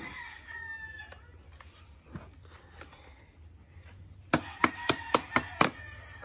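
A rooster crowing in the background near the start. A couple of seconds later comes a quick run of about seven sharp knocks from the plastic pails as the inner pail is pried and worked loose from the outer one.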